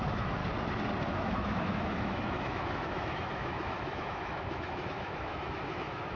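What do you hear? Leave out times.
A steam-hauled train of coaches rolling past at close range, its wheels rumbling and clattering on the rails, the noise slowly fading as it draws away.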